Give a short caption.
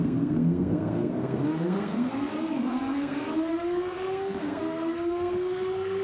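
Suzuki B-King's 1340 cc inline-four run at full throttle on a roller dynamometer.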